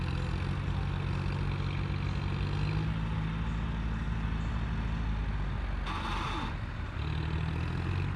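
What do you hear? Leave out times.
John Deere 5050D tractor's three-cylinder diesel engine running under load as it drags a rear krawa scraper blade through loose sand.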